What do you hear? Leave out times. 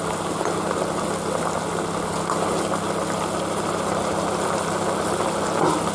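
Chicken pieces in a yogurt sauce sizzling and bubbling steadily in a metal kadhai, while a spatula stirs them and clicks against the pan several times.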